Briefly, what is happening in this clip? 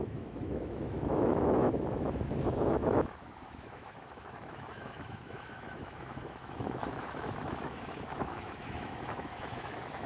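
Wind buffeting the microphone on a moving motorbike, over engine and street-traffic noise.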